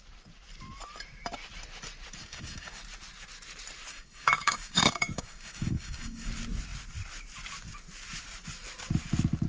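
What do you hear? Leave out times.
Kitchen cooking sounds: pots and utensils clinking, knocking and scraping at irregular intervals.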